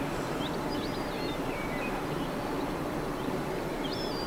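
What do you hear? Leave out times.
Outdoor riverside ambience.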